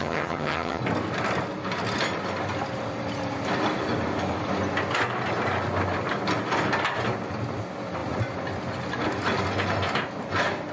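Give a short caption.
Hydraulic excavator's diesel engine running steadily under load while the steel bucket scrapes and digs into rock and gravel, with many irregular sharp cracks and clatters of stone.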